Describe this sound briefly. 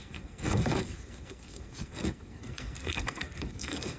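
Close handling sounds of a thin bent wooden hoop being worked and bound against a wall of wooden poles: scattered small clicks, creaks and rustles.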